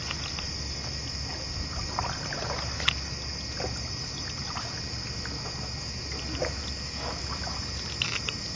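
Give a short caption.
A canoe being paddled through still floodwater: soft paddle strokes and drips, with a few sharp knocks of the paddle against the hull, over a steady high-pitched chorus of insects.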